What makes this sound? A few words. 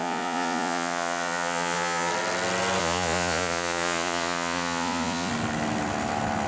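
paramotor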